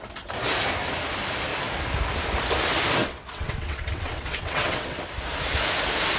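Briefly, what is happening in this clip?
Chicken layers pellets pouring from a plastic feed sack into a plastic feed bin.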